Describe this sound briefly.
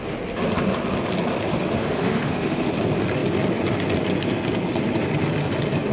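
Model railway goods train running along the track: a steady rolling rumble of small wheels on rail, with many fine clicks over the rail joints and a faint high whine.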